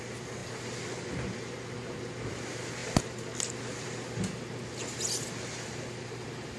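A steady machine hum, with a sharp click about three seconds in and a few faint rubbing sounds as gloved hands press a label onto a car battery.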